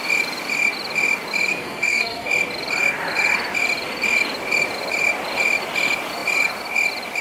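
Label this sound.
cricket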